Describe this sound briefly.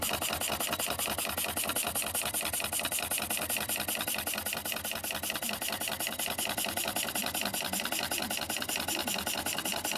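Bing tinplate model steam engine running steadily, its flywheel turning fast, with a rapid, even mechanical beat that does not let up.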